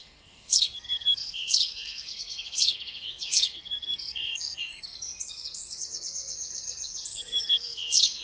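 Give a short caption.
Small birds chirping.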